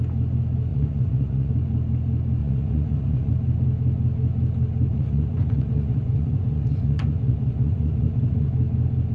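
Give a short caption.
Pickup truck engine idling steadily.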